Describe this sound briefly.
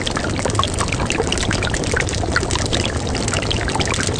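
Liquid bubbling and gurgling steadily in a cauldron, with frequent small pops and crackles from a fire over a low steady rumble.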